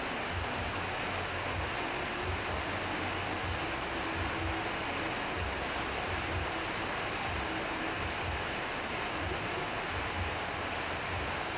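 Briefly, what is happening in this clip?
A steady, even rushing noise.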